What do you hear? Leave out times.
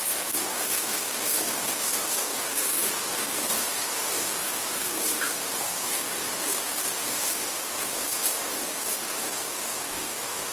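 Paper towel crinkling and rubbing as a small stainless steel center square is wiped dry by hand.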